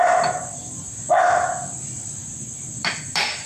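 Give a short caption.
A dog barking repeatedly in short single barks.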